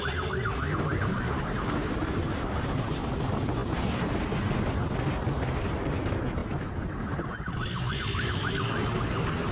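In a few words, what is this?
siren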